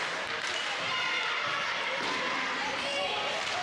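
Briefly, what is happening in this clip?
Sounds of an ice hockey game in an indoor rink: repeated thuds and clacks of puck, sticks and boards, with voices calling and shouting across the ice.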